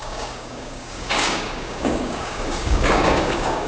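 Rustling and knocking of things being moved or handled, starting about a second in and growing louder, with low thumps in the second half.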